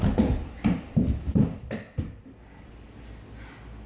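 Dull thumps and scuffs of a body rolling across a bare concrete floor, a quick series of about eight knocks over the first two seconds.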